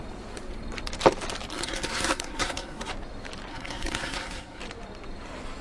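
A motherboard being unpacked from its cardboard box and packaging: rustling and handling noise, with a few sharp clicks and knocks about a second in.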